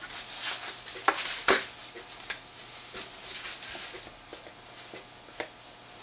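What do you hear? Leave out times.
Metal dental instruments clinking and clattering as they are picked out and handled, in scattered, irregular sharp clinks.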